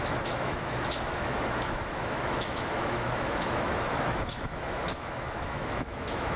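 Amtrak diesel locomotive moving slowly through the yard on a switching move with a coach ahead of it. The engine makes a steady low rumble, and the wheels click sharply over rail joints and switches about once or twice a second.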